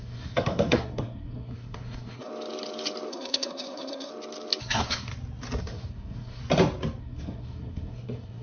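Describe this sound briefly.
Hard plastic dog bowls and a plastic feeder base knocking and clattering as they are handled and fitted together, with a few sharp knocks spread through, over a steady low hum.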